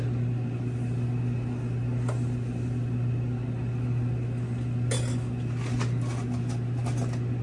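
A steady low hum with clinking of dishes and cutlery, several quick clinks from about four and a half seconds in. The hum cuts off abruptly near the end.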